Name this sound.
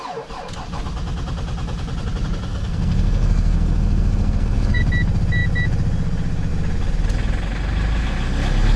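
diesel engine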